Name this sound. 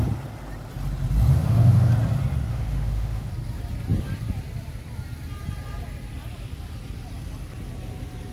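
car engine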